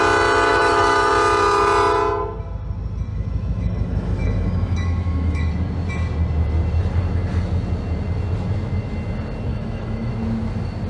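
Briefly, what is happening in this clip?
Norfolk Southern diesel freight locomotive's air horn sounding three blasts for the grade crossing: long, short, long. The locomotive's engine rumble and the freight cars rolling over the rail bridge follow as the train passes.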